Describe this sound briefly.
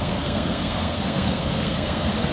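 Waterfall, a steady rush of falling water, loud and close.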